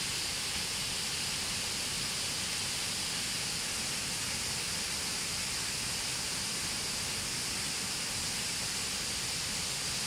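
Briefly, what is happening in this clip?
Waterfall pouring down a rock face into a pool: a steady, unbroken rush of falling water.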